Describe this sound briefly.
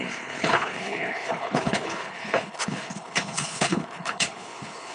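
Handling noise from a camera being moved and set in place by hand: irregular knocks and clicks with faint rustling.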